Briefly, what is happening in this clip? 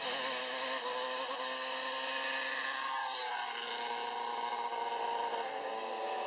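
Vintage pre-1985 enduro dirt bikes riding fast along a dirt track.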